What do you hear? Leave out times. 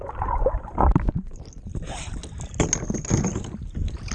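Muffled gurgling and sloshing water heard through an underwater camera housing, with frequent knocks and bumps.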